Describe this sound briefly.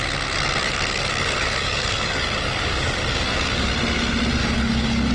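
Blackburn Type D monoplane's single rotary engine, a Gnome, running steadily as the 1912 aircraft flies past.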